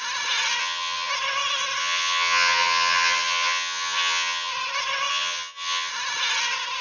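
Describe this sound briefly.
Honey bees buzzing as a swarm.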